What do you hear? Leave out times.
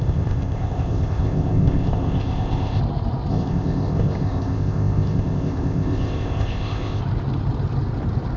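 Steady road noise inside a small car driving on a wet motorway.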